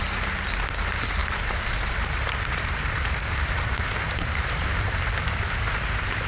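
Light drizzle falling: a steady hiss with scattered sharp ticks, three louder ones about a second and a half, four and four and a half seconds in.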